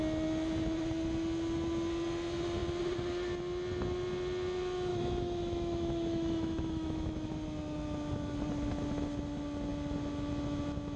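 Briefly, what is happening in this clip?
Kawasaki ZX-6R 636 inline-four engine running at a steady highway cruise.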